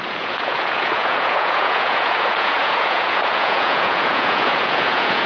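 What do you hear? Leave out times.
Ocean surf on a rocky beach.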